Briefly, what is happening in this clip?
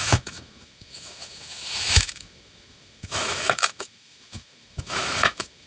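Kinetic sand being sliced and pressed with a wavy crinkle-cut metal blade and a wooden dowel.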